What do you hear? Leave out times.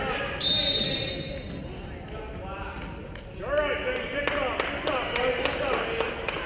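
Basketball game in a gymnasium: a ball bouncing on the hardwood floor, with spectators and players calling out, echoing in the large hall.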